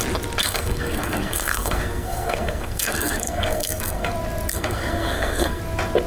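A person chewing a mouthful of rice and curry, with scattered soft wet mouth clicks.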